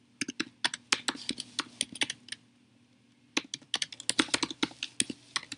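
Typing on a computer keyboard: quick runs of key clicks for about two seconds, a pause of about a second, then a longer run of typing.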